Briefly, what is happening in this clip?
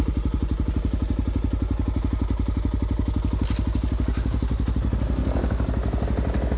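Dirt bike engine starting.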